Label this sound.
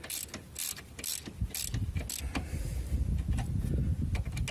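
ratchet wrench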